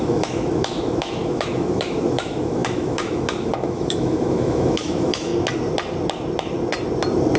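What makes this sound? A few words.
hammer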